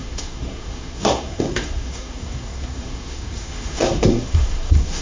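Knee hockey play with mini hockey sticks and a ball: scattered sharp clacks and knocks, more of them about four seconds in, along with dull low thumps of knees and bodies on the carpeted floor.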